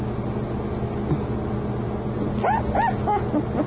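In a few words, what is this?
puppy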